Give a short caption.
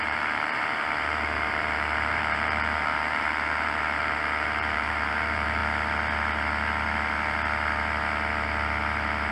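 Paramotor's engine and propeller running steadily at a constant throttle in flight.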